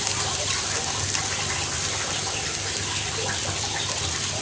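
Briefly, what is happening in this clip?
Turkey breast sizzling on a charcoal grill over glowing hardwood charcoal: a steady hiss with faint scattered crackles.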